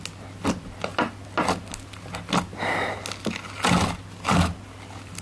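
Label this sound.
slime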